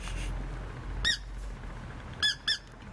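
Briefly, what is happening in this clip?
A squeaky dog toy being squeezed: about eight short, high squeaks, several in quick pairs as it is squeezed and let go.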